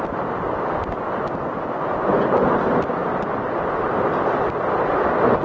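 Hurricane eyewall wind rushing through a corridor and buffeting the microphone, loud and unbroken, with gusts swelling about two and a half seconds in and again around five seconds.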